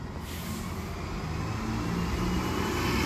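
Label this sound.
bus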